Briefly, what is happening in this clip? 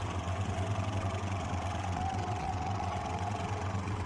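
Diesel engine of a LeeBoy 1000 asphalt paver (Hatz 40 hp) running steadily with a deep, even hum.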